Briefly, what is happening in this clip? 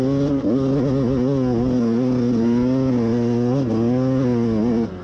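Dirt bike engine under hard throttle on a climb, revs rising and falling, briefly dropping off several times as the throttle is shut.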